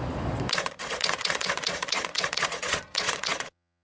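Typewriter key clicks, a quick, slightly irregular run of sharp taps, several a second, lasting about three seconds.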